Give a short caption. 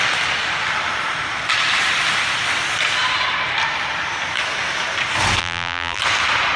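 Ice hockey play on an indoor rink: a steady hiss of skates on the ice.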